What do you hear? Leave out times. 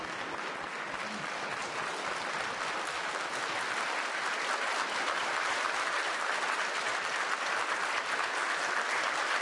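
Audience applauding.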